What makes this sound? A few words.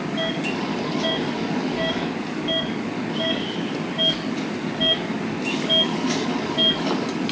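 patient monitor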